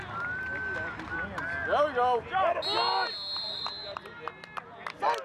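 Sideline spectators and coaches shouting and cheering during a football play, with a referee's whistle blowing a steady shrill blast for about a second near the middle, and a brief whistle chirp at the very start.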